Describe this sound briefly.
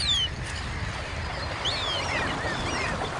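Gulls calling in a breeding colony.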